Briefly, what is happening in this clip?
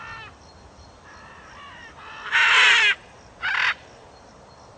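A string of about eight harsh, raspy bird squawks, short and spaced apart.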